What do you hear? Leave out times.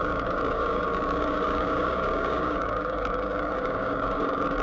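Engine of the vehicle carrying the camera, running steadily while cruising along a road, its pitch drifting gently up and down, with steady wind and road noise.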